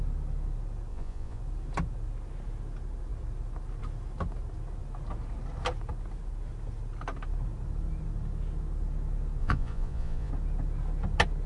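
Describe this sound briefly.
Acura ZDX's 3.7-litre V6 idling, heard from inside the cabin as a steady low rumble.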